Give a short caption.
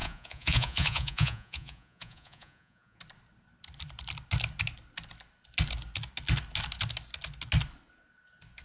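Typing on a computer keyboard: several bursts of rapid key clicks with short pauses between them.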